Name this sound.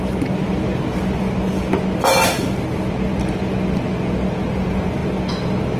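clink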